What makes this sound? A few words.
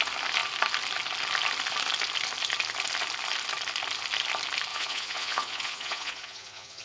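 frying fish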